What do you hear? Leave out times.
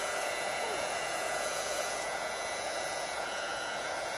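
Small embossing heat gun running steadily: a blower hiss with a faint, steady high whine from its fan motor.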